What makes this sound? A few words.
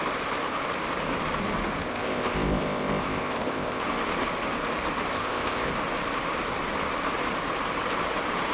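rain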